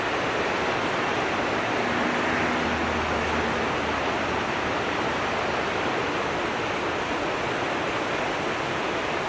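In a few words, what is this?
river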